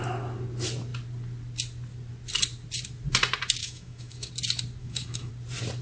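Small metal parts of a brass euro cylinder lock clicking and clinking as they are handled and fitted by hand: about a dozen light, sharp ticks at uneven intervals, over a faint steady hum.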